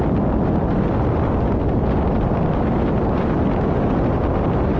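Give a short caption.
Steady rush of wind on the microphone mixed with road and tyre noise from a car driving along a street.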